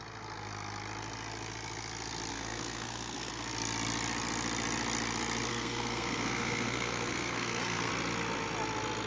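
Ghazi tractor's diesel engine working under load while it pushes soil with its front blade, a steady low hum that grows louder as the tractor draws close and jumps in level about three and a half seconds in.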